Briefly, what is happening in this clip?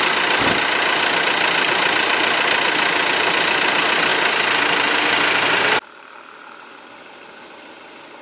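Road vehicle running close by.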